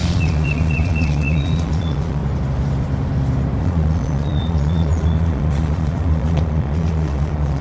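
Small birds calling: a quick run of about five short chirps just after the start, then a few thin high whistles later on, over a steady low hum.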